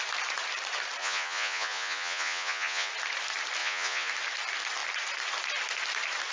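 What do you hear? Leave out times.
A large audience applauding: dense, steady clapping that holds at an even level.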